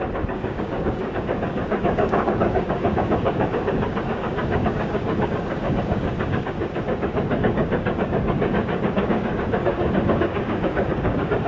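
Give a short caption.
USATC S160 2-8-0 steam locomotives working hard, a fast continuous chuffing of exhaust beats running together, growing somewhat louder as the train approaches.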